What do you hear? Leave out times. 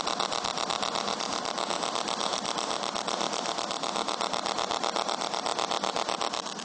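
TIG welding arc on aluminium from an HTP Independence 210 AC/DC in AC-DC mix mode (40% DC): a rhythmic pulsing buzz, bursts of AC cycles broken by short quieter moments while the DC part of the cycle runs.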